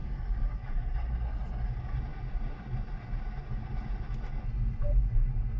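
Car cabin noise while driving on a wet road: a steady low engine and road rumble with tyre hiss.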